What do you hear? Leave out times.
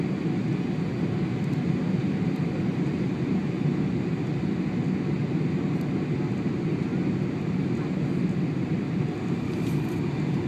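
Steady, even cabin noise of a Boeing 747 on approach with its flaps extended, heard from inside the passenger cabin: a low rumble of engines and airflow that holds level throughout.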